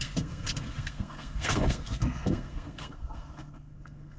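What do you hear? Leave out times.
Fishing reel clicking and whirring while a fish is played, with knocks and thumps in a john boat.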